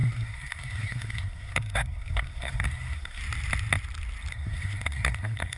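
Wind rumbling over the microphone of a pole-held action camera as a snowboard rides fast through deep powder, with the hiss of spraying snow and a scatter of short sharp knocks and scrapes.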